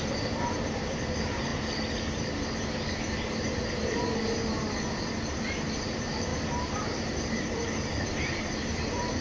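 Outdoor insects chirping steadily, with an even, pulsing high trill throughout. A few faint short chirps and a low steady hum lie underneath.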